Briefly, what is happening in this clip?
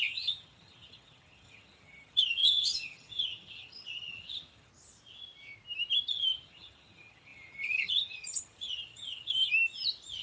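Songbird singing.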